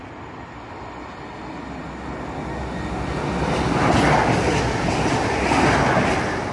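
Pair of Class 220 Voyager diesel multiple units passing through the station without stopping, the rail and engine noise swelling as they approach, loudest about three and a half to five and a half seconds in, then fading as they draw away.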